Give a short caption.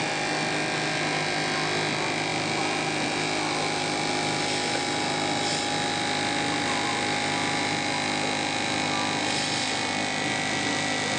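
A small 12-volt DC pump motor running with a steady hum and whine inside an egg washer, while water sprays from its jets onto the brush rollers.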